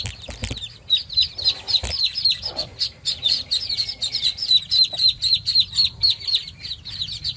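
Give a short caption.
Ducklings peeping continuously, in a fast, high-pitched stream, with a hen clucking now and then.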